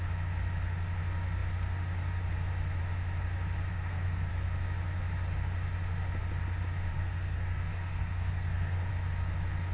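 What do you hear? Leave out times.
Steady low hum with faint hiss, unchanging: the background room tone of a small room picked up by the microphone while no one speaks.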